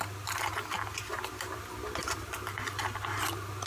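Hands handling the white cardboard insert of a Redmi Note 9 phone box: irregular light clicks, taps and scrapes of cardboard, with a somewhat louder knock near the end. A steady low hum runs underneath.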